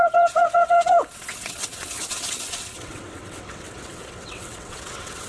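A bird calls in a fast, even series of high notes for about a second and a half. A soft rustling follows.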